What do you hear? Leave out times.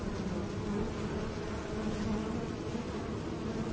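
Many honey bees buzzing at their hive entrance as they fly in and out, a steady low hum of wingbeats from many bees at once.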